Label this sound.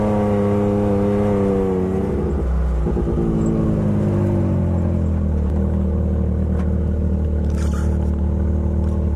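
UTV engine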